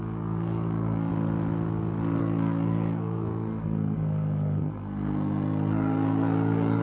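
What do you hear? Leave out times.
KTM 790 Duke's parallel-twin engine through its stock exhaust, ridden on the road.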